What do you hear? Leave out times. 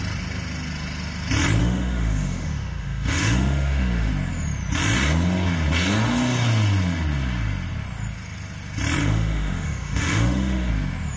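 Nissan Navara idling steadily through its new full exhaust, which has no resonator.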